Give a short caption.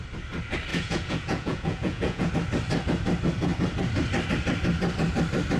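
Drummond LSWR T9 4-4-0 steam locomotive under steam, its exhaust beating in a rapid, regular rhythm as it passes with its coaches.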